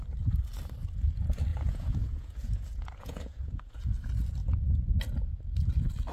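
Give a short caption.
Long-handled shovel digging into soil.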